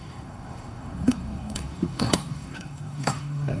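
Pry bar and steel compressor pistons clinking against the aluminium case as the piston and swash-plate assembly of a seized 10-cylinder A/C compressor is levered out. After a quiet first second come a handful of short, sharp metallic clinks.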